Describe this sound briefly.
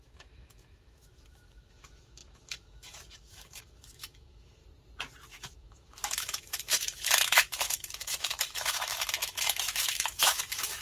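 Foil wrapper of a Pokémon booster pack being torn open and crinkled.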